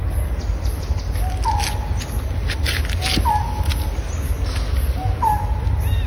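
Three short, clear, even-pitched animal calls about two seconds apart, over a steady low rumble, with some brief rustling clicks near the middle.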